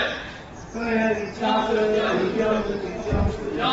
Lamorinierestraat, Antwerp, Belgium - Discussion on Pesach liturgy in Corona-crisis
Orthodox Jews discuss how to proceed with singing the liturgy during the Corona-crisis, with 10 men spread over gardens and balconies.